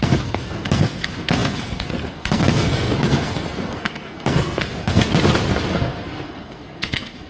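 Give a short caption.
Aerial fireworks display.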